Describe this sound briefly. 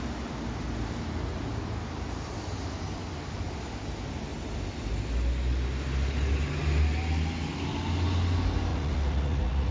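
Street traffic.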